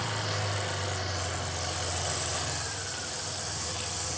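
Motorcycle engine running steadily while riding: a low, even hum with a constant hiss over it.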